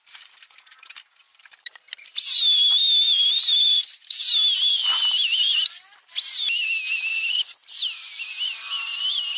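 High-pitched whistle-like tones in four wavering phrases, each a second or two long, with short gaps between them.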